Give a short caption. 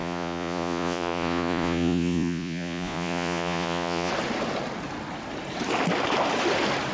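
Waterside wind and water noise.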